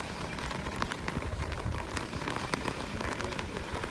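Steady rain, with many sharp, irregular drop ticks close to the microphone.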